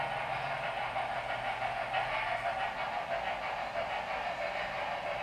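Sound decoder in an HO scale Norfolk & Western Y6b 2-8-8-2 model steam locomotive, playing steady steam running sounds through its small speaker as it pulls a long freight train. Mixed with the rolling of the model freight cars on the track.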